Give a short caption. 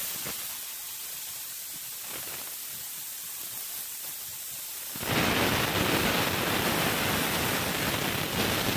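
CO2 laser cutting machine cutting through MDF board.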